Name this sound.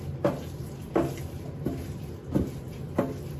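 spice container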